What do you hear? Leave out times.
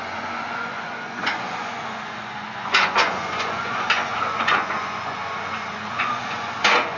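John Deere 200C LC excavator running, its John Deere 6068H six-cylinder diesel holding a steady drone, with rapid high squeaks and squeals from the steel-tracked undercarriage as it travels and turns.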